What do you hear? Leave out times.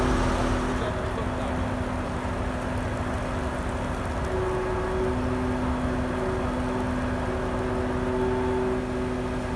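Lorry-mounted hydraulic crane running steadily as it lowers a steam locomotive boiler, with a steady hum.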